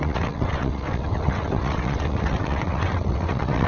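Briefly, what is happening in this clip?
Motorbike engine running as the bike rides along a street, with wind buffeting the microphone and road noise.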